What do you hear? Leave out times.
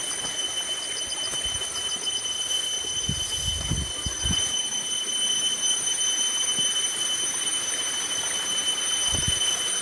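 Water splashing and trickling in a plastic basin as a woman washes by hand. Over it runs a steady high-pitched whine, with a few soft low thumps.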